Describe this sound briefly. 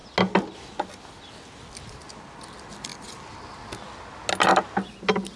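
A knife striking a wooden cutting board in a few separate chops.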